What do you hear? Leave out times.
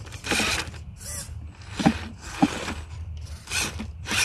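Axial Capra 1.9 RC rock crawler clambering over sandstone rocks: irregular clicks, knocks and scrapes of its tyres and chassis on the rock.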